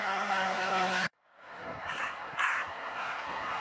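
Street traffic with a coach bus driving by, a steady engine hum with several held tones, cuts off abruptly about a second in. Then the street noise fades back in and a crow caws three times, the last caw weaker.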